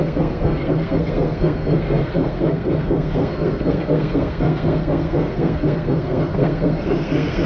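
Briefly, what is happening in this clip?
Coal-fired steam locomotive working up a grade, heard close beside its driving wheels and running gear.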